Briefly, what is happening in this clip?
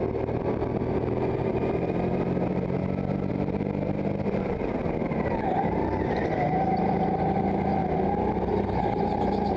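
Go-kart engine running hard, its pitch rising and falling again and again as the kart accelerates out of each corner and lifts off for the next.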